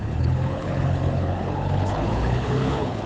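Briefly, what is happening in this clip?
Fiat OM D23 diesel forklift's engine running as the forklift drives.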